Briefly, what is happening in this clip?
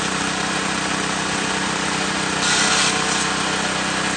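Grass chopper driven by a small engine through a belt, running steadily, with several short bursts of shredding as leafy branches are fed into it; the engine's note dips under the load of the first two bursts.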